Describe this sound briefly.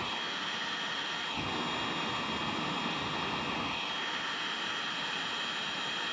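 Electric heat gun running, a steady rush of blown air with a constant high whine, as it heats a cracked plastic kayak hull and a plastic welding rod to weld the crack.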